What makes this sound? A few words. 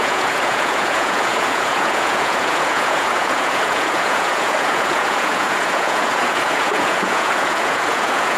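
river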